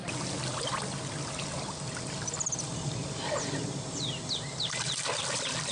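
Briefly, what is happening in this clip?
Water splashing and lapping as a man and a capuchin monkey swim through lake water, with birds chirping in the background.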